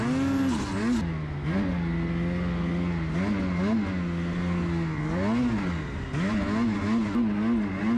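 2024 Ski-Doo Summit X Turbo snowmobile's two-stroke engine pulling through deep powder, the throttle blipped on and off so the pitch rises and falls about twice a second. In the middle it settles to a steadier, lower drone for a few seconds before the quick rise and fall comes back.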